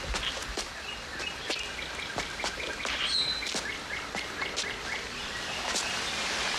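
Slow footsteps on stone steps, about one a second, over faint outdoor ambience with birds chirping.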